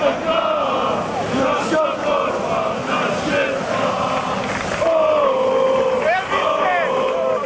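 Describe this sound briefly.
Large crowd of marchers chanting and shouting together, many voices overlapping at a steady, loud level.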